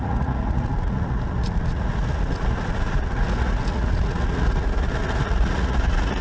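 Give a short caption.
A car's engine and road noise heard from inside the cabin while driving at speed: a steady drone with small rises and falls and no speech.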